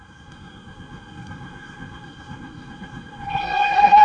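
Steam locomotive whistle blowing one loud, steady note that starts suddenly about three and a half seconds in and is still sounding at the end.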